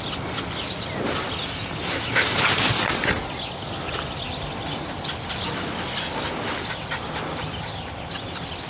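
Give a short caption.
A rat terrier panting over a steady outdoor background.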